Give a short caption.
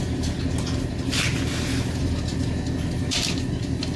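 A spatula and mixing bowl giving a few short scrapes and clicks as thick cake batter is worked out of the bowl into a cake tin.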